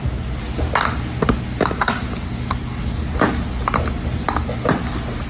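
Wooden spoon scooping wet canned dog food, knocking and scraping against the metal tin and the bowl in a string of sharp, irregular taps, about eight in all.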